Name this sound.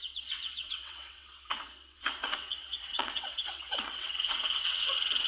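birds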